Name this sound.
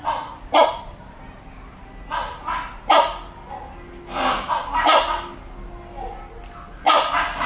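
hornbill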